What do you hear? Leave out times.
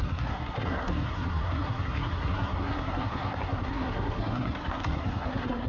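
Motorcycle engine running steadily while the bike rides slowly along a rough road, a dense low pulsing of its firing strokes.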